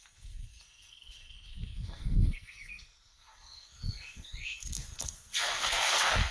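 Low thumps and rustling as a cast net is gathered in the hands, with a few faint bird chirps. Near the end the net is thrown: a hissing rush of about a second as it flies out and lands on the pond, then it cuts off.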